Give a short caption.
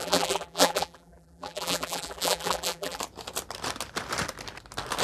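Plastic instant-noodle packet crinkling as it is torn open and handled.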